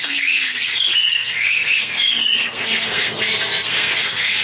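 Several Chinese hwamei (Garrulax canorus) singing over one another: a rapid high trill alongside loud, repeated slurred whistles that fade off near the end.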